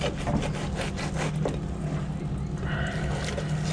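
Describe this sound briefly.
Filleting knife working a flathead fillet on a plastic cutting board as the skin is peeled back: small wet scrapes and clicks over a steady low hum.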